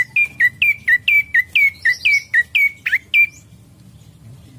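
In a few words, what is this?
songbird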